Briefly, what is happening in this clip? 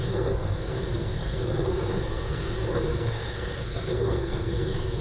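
Mocănița narrow-gauge steam locomotive letting off a steady hiss of steam, with a steady drone and low rumble underneath.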